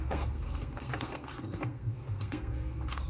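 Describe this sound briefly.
A cardboard product box being handled and opened: the inner box slid out of its printed sleeve and the lid lifted, with irregular scraping, rustling, clicks and knocks of card, over a low steady hum.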